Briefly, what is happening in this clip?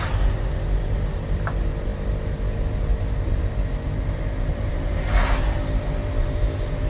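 A car driving steadily, with a constant low road rumble.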